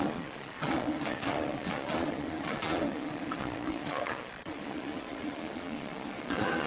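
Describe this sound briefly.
An electric overhead hoist hums steadily as it lifts a heavy redwood slab hung in lifting straps.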